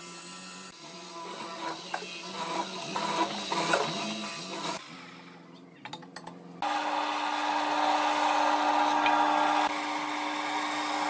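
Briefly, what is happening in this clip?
A woodworking power tool's electric motor running at a steady whine.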